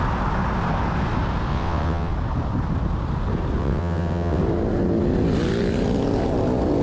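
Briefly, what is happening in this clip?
Car driving through city traffic: a steady rumble of road, tyre and wind noise.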